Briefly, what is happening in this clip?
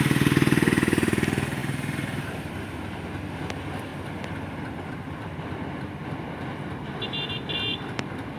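A motor vehicle passing close by.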